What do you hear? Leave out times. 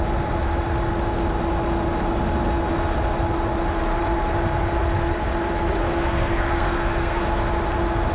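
Wind rushing over a GoPro microphone and tyre noise from a moving bicycle, a dense low rumble, with a steady hum held at one pitch.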